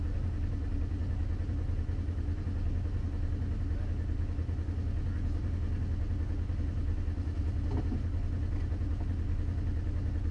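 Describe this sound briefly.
Off-road vehicle's engine idling steadily with a low, even rumble.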